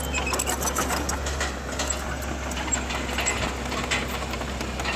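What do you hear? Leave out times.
Komatsu bulldozer's diesel engine running steadily under work.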